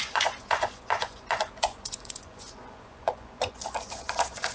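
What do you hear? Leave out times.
Screwdriver driving small screws into the soundbar's plastic housing.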